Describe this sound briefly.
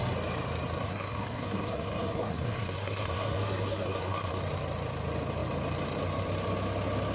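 Eicher 5660 tractor's diesel engine running hard at a steady pitch, labouring under the pull of a fully loaded sugarcane trolley on a slope.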